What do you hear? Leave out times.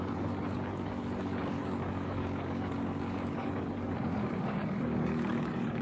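Briggs & Stratton LO206 four-stroke single-cylinder kart engine running at racing speed, heard onboard, its pitch rising and falling several times as the throttle changes.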